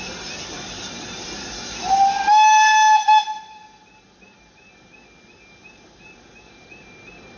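One loud blast of a steam locomotive's whistle, about a second and a half long, from BR Standard Class 4 tank engine 80078, beginning a little over one and a half seconds in. Under it a level crossing's warbling alarm repeats two to three times a second throughout. The train's running rumble is heavy at first and drops away after the whistle as the coaches roll past.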